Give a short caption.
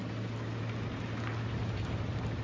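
Diesel machinery on a gold-mining dredge barge, the excavator and wash plant, running steadily with an even, low hum.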